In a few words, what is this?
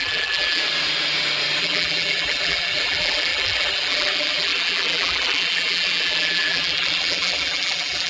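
angle grinder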